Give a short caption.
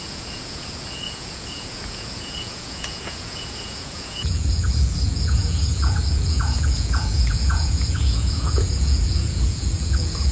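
Night insects, crickets, trilling steadily in pulsed high-pitched choruses.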